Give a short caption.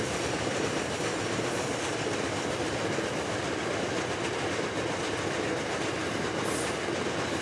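Loaded iron ore hopper wagons rolling past close by. The steel wheels keep up a steady rumble on the rail, with irregular clicks as the wheels pass over the rail joints.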